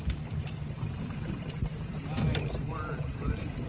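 Outboard motor idling with a steady low rumble, and a sharp knock a little under two seconds in.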